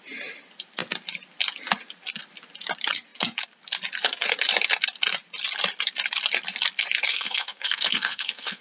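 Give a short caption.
Plastic shrink-wrap being picked at and pulled off a CD case by hand.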